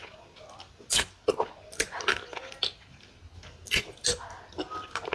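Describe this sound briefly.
Close-miked mouth sounds of eating santol (cottonfruit) flesh: wet chewing and sucking, with sharp smacking clicks.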